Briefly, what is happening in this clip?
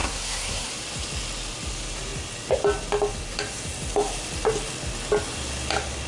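Tamarind sauce sizzling in melted butter in a frying pan.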